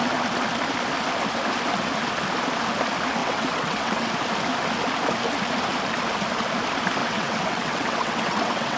桃米紙教堂, 南投縣埔里鎮桃米里, Taiwan - Flow sound
Flow sound
Zoom H2n MS+XY